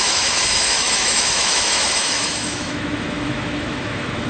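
Jet aircraft engine noise, a steady hissing rush, heard from a fighter's cockpit on a carrier flight deck. About three seconds in it cuts to a duller, steady rumble with a low hum.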